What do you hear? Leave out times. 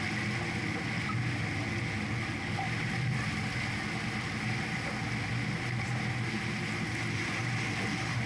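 Canal tour boat's motor running steadily under way: a continuous low hum with a fainter higher tone above it.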